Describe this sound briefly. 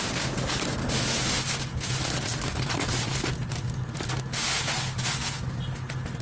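Plastic food packaging rustling and crinkling as packets of spaghetti and boxes of chocolate are handled and laid on a counter, with scattered light knocks.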